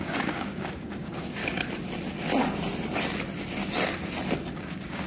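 Bubble wrap and clear plastic film crinkling and crackling in uneven rustles as hands turn and unwrap a wrapped parcel.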